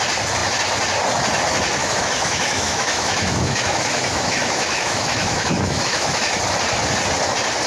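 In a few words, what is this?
train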